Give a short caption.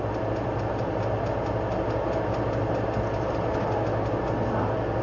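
A steady machine hum, with faint, even ticking over it.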